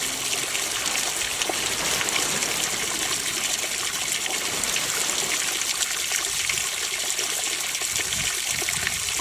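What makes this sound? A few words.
running water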